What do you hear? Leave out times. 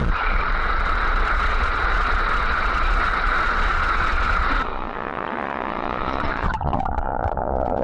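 Waterfall pouring into a rock pool.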